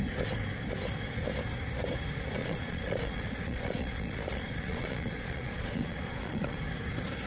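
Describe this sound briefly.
Chef's knife slicing pickled yellow radish (danmuji) on a wooden cutting board.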